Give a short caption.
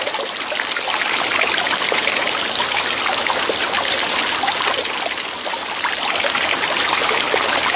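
Running water trickling and splashing steadily, easing slightly in level now and then.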